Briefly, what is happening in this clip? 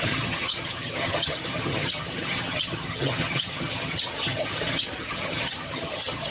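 Striated grassbird (cucak koreng) calling.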